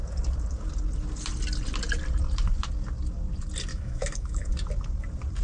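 Water dripping and splashing in small, irregular drops, over a steady low rumble.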